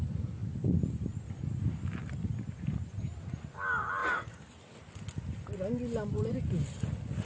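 Low, irregular rumbling noise on the microphone, with a short higher pitched call about halfway through and a brief low voice sound a couple of seconds later.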